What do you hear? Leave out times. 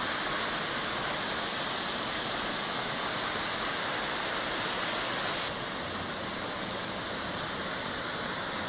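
Water spilling from the floodgates of a full reservoir down the concrete spillway of the Cajuru dam, a steady rushing noise.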